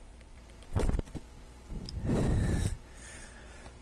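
Strikes landing on a homemade striking pad made from an old bar-stool seat cushion: two dull thuds about a second apart, then a longer rushing noise lasting most of a second.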